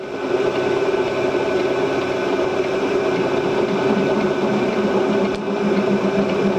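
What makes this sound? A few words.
milling machine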